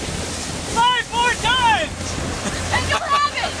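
Wind buffeting the microphone over the steady low hum of a pontoon boat's outboard motor under way. About a second in come three short, high-pitched shouted calls from people on board, and more voices near three seconds.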